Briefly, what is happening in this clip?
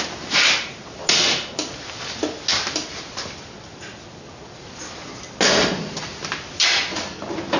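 Handling noises at a metal breaker panel: irregular scraping, rattling and rustling.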